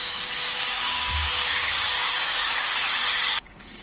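Makita compact trim router running as it cuts a recess into pine plaque wood: a steady high hiss with a faint whine. The sound cuts off suddenly shortly before the end.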